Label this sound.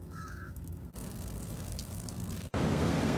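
ocean waves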